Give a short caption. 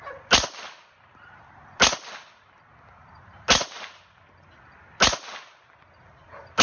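A 9mm Glock pistol fitted with a Wilson Combat match-grade barrel, fired in its first test shots at a slow, even pace.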